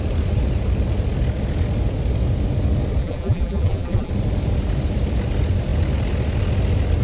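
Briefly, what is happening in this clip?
A helicopter's engine and main rotor running in steady cruise flight, heard from aboard: a loud, even low drone with a steady pitched hum on top.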